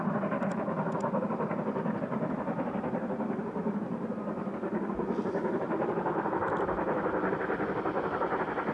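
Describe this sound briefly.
Rhaetian Railway G 4/5 steam locomotive working hard with its train, the exhaust chuffing steadily.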